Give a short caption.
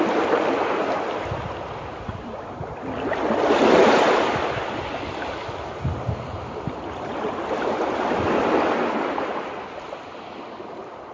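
Sea waves breaking and washing up a beach.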